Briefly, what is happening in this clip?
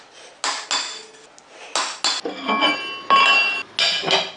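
Hand deburring tool scraping around the edge of a drilled hole in a steel plate, a fast steady rasping.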